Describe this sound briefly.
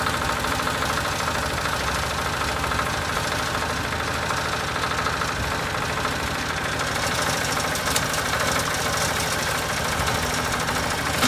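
Yanmar YT550 walk-behind tractor's 5.5 hp diesel engine starting: a few sharp clicks.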